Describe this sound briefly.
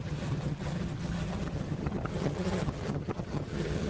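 A homemade quadcopter's electric motors and propellers running in flight, heard from the camera mounted on it.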